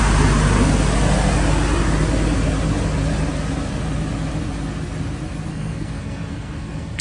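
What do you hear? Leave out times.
A passing motor vehicle.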